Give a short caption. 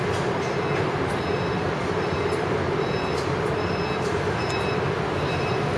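Steady mechanical hum and rumble of heavy machinery, with a string of short, faint, high beeps repeating through it.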